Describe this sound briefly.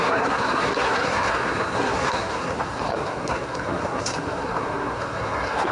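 Sea water washing and lapping against a concrete seawall, a steady splashy wash.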